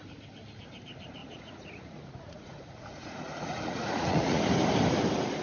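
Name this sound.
ocean waves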